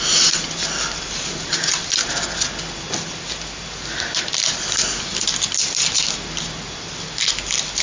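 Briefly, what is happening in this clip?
Scissors cutting a length of ribbon.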